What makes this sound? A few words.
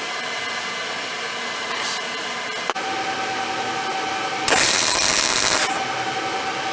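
welding arc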